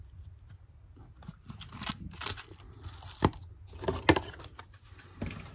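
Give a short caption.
Plastic CD and DVD cases being handled: short irregular clicks and rustles as the cases are picked up, turned and set down.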